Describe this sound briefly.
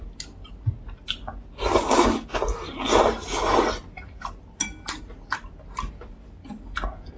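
Close-miked eating of malatang: chewing and noodle slurping, coming in four louder spells, with light clicks of wooden chopsticks against a ceramic bowl in between.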